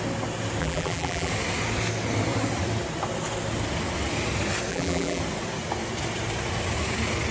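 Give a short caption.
Carpet extraction wand and its vacuum running: a steady rush of suction and spray hiss over a low machine hum.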